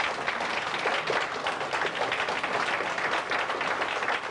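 A large audience applauding, many people clapping together at a steady level.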